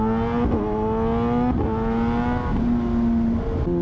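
Kawasaki Ninja ZX-10R's inline-four engine pulling hard through the gears. The revs climb, then drop at each upshift, four shifts about a second apart.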